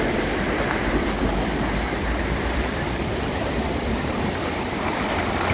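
Small sea waves washing over shoreline rocks: a steady, even hiss of water.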